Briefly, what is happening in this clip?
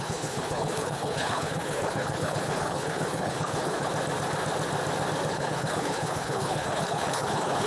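Motorcycle engine idling steadily, with an even, fast low pulsing.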